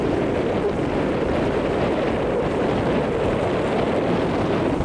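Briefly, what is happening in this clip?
Steady wind noise buffeting the microphone, with the wash of sea waves on the breakwater beneath it.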